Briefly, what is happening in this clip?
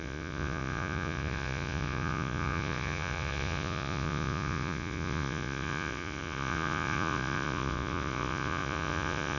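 Quad bike's engine running steadily under way across sand, heard from the rider's seat, its pitch dipping briefly a few times.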